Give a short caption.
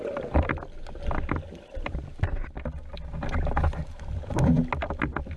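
Underwater sound picked up through a camera's waterproof housing: a continuous low, muffled water rumble with frequent knocks and clicks as the speargun and a speared fish are handled, over a faint steady hum.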